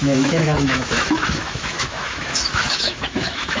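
A low, drawn-out vocal sound from a person in the first second, with a slight rise and fall in pitch. It is followed by scattered faint clicks and scuffs as people squeeze through a narrow rock passage.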